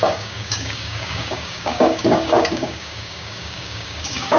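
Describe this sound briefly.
Chicken pieces sizzling as they fry in a kadai, with a slotted spatula scraping and knocking against the pan as they are stirred.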